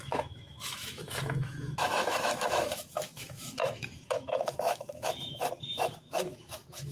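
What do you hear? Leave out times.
Motorcycle front sprocket cover being pressed onto the engine casing and its bolts driven in by hand tool.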